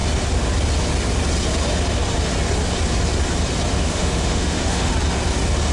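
Freight train of empty double-stack intermodal well cars rolling past, a steady rumble of steel wheels on rail.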